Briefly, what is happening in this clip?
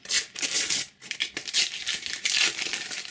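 A Panini sticker packet being torn open and its paper wrapper crinkled by hand, with the stickers rustling as they are pulled out.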